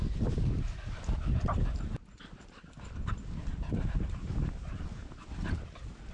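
Dogs panting and trotting close by on grass, with footsteps and wind rumbling on an action camera's microphone. The rumble drops away sharply about two seconds in, leaving quieter footfalls.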